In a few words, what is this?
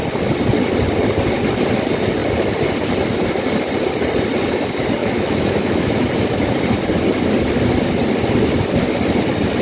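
turboprop engine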